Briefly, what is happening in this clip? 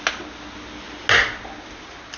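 Raw eggs being cracked one after another into a ceramic bowl: several sharp cracks of eggshell, with small crackles and clicks as the shells are broken open.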